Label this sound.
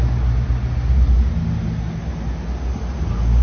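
rumble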